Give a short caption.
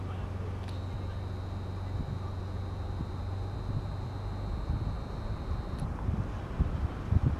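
Street traffic noise at night: a steady low hum.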